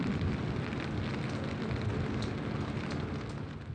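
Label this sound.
rain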